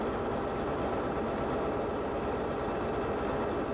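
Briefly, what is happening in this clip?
Diesel engines of a South West Trains Class 159 diesel multiple unit running steadily as the train moves slowly out of the platform: an even, unchanging drone with a few steady tones.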